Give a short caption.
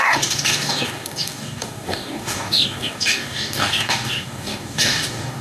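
Several young puppies whimpering and squeaking, with short, high cries that rise or fall in pitch, over and over.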